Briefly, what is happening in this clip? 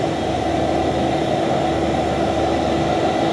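Steady city background noise from a high balcony.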